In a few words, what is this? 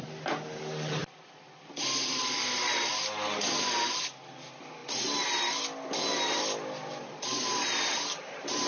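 woodworking tool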